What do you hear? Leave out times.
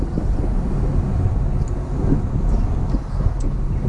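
Car interior driving noise: a steady low rumble of engine and tyres on city streets, heard from inside the cabin.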